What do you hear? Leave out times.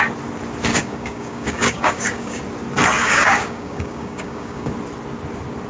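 A whole rotisserie chicken being moved from its plastic tray onto a wooden cutting board.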